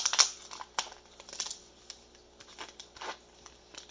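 Thin clear plastic bag crinkling and rustling as it is worked off a rigid plastic card top-loader, in a few short bursts, the loudest at the start.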